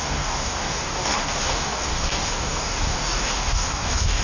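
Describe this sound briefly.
Wind rumbling on the microphone, with a few faint splashes and ticks at the water's surface from a hooked carp being played close in.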